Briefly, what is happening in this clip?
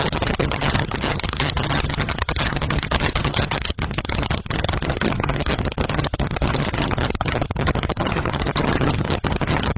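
Loud, steady wind rush and buffeting on a motorcycle-mounted camera's microphone while riding at speed, with the motorcycle's running and road noise mixed underneath and many small crackles through it.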